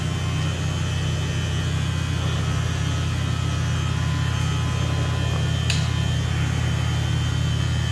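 Steady low electrical mains hum with a faint high whine above it, and one faint click about five and a half seconds in.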